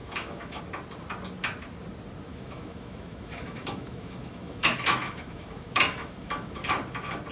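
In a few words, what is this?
tuba valve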